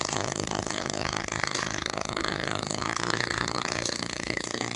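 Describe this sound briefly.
Bare JBL Flip 3 woofer driven hard by a JBL Flip 5 amplifier, playing loud bass-heavy audio that is overdriven and distorted. The level holds steady throughout.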